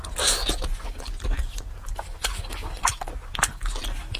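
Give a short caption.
Close-miked wet chewing and biting of braised pork knuckle.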